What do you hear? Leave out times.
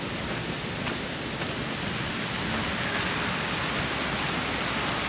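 Steady rushing outdoor noise.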